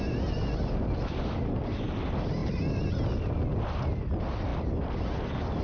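Wind buffeting the microphone of a camera mounted on a Stark Varg electric dirt bike as it is ridden at speed over a dirt motocross track, a steady loud rush. A faint high whine rises and falls twice.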